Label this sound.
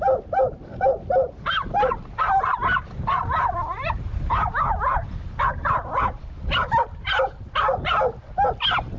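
dog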